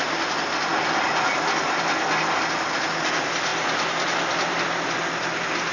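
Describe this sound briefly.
22W cable tool drill rig's engine running steadily, with the rig's machinery clattering and a few sharp metal knocks.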